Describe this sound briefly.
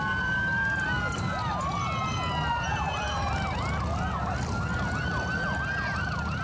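Several police and fire-engine sirens sounding at once.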